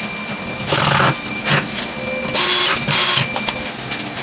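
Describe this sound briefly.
Cordless drill driving screws into an MDF dresser frame.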